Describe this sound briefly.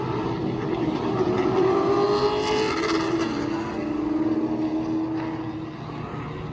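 Racing stock car engines running at speed during practice laps, the pitch rising and falling as cars pass.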